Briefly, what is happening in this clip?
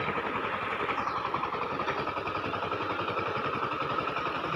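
SIFANG 20-horsepower single-cylinder diesel power tiller running under load as it churns and puddles a flooded paddy with its blades.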